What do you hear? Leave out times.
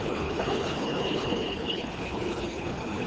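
New York City Subway G train running past on the far track of an underground station and pulling away.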